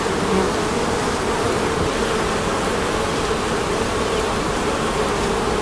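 Honeybees buzzing in numbers around their hives: a steady, unbroken drone.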